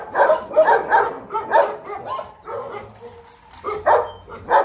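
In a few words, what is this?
dog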